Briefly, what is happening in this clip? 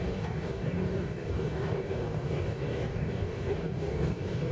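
Empty coal hopper cars of a freight train rolling past, a loud, steady rumble of steel wheels on rail.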